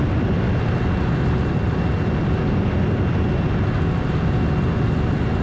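Piper Aztec flying on its right engine alone, a carbureted six-cylinder Lycoming running steadily at about 2300 RPM and 23 inches of manifold pressure, while the left engine is shut down with its propeller feathered. Engine and propeller drone are mixed with rushing airflow on the externally mounted camera.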